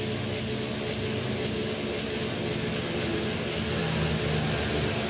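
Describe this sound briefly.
Dump truck's diesel engine idling steadily, heard from inside the cab, with a steady high-pitched whine above the drone.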